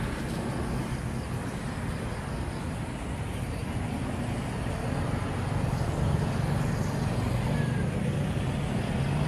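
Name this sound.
engine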